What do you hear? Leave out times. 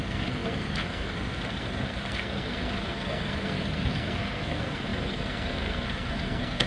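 Minibus engine idling steadily.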